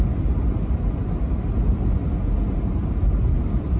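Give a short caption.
Steady engine and road rumble inside a truck's cab cruising on the highway.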